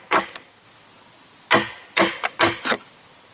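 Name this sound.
wood chopping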